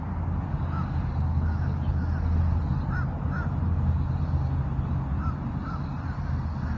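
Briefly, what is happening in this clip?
Birds calling in the background, short chirps coming singly and in pairs several times, over a steady low hum.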